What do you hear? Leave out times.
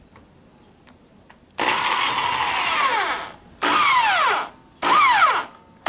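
Bosch Super Hobby corded electric drill in a drill stand boring a small pilot hole through a thin-walled 1-inch steel tube.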